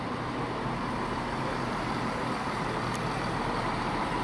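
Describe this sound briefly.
ScotRail Class 170 Turbostar diesel multiple unit running slowly through the station: a steady engine rumble with a low hum and a faint whine that comes and goes.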